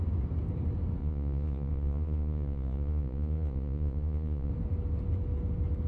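Airliner cabin noise during the descent to land: a loud, steady low roar of the jet engines and airflow, with a steady hum running through it.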